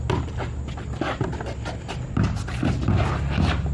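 Rubber ball bouncing on a concrete driveway and sneakers scuffing and stepping, a string of sharp thumps at irregular spacing, most of them in the second half.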